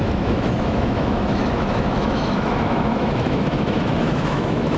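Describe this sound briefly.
Automatic car wash machinery running, heard from inside the car's cabin.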